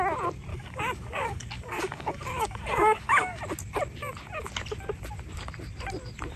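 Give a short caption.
Newborn puppies squeaking and whimpering as they nurse: many short, high, wavering cries scattered throughout.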